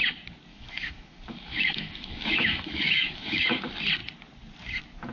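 Sea water lapping and splashing against the side of a small fishing boat in irregular surges, with a few light knocks.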